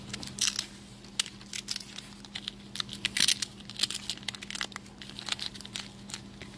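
Cloth reptile shipping bag rustling and crinkling in short, irregular bursts as fingers work at its knot to get it open.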